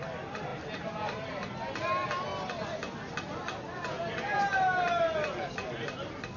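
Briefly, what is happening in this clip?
Outdoor voices of softball players and onlookers calling across the field.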